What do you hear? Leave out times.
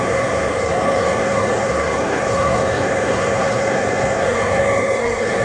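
Small air compressor running steadily with a humming drone, together with the hiss of an airbrush-type spray gun spraying paint.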